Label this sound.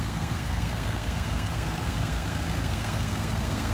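tractor engine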